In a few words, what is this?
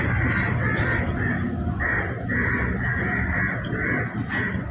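bird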